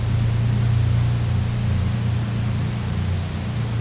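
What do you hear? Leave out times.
Steady low hum with hiss, the background noise of a desk recording setup.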